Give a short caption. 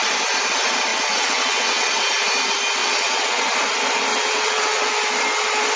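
Jobsite table saw running loud and steady while a thin strip of wood is ripped from a board.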